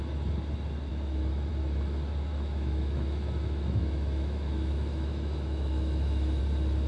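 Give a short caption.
Diesel engine of a Komatsu tracked excavator running steadily under load as the boom and bucket work, a low hum with a faint tone that comes and goes as the hydraulics move.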